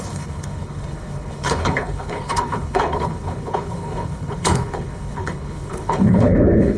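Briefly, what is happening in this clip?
Metal clicks and clanks as the round steel door of a pressure-chamber bubble remover is swung shut.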